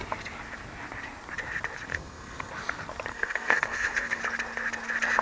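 A distant RC model plane's electric motor and propeller (a 1150kv brushless outrunner turning a 9x4 prop), a faint steady drone as it cruises overhead, under a low rumble of wind on the microphone, with a few light clicks.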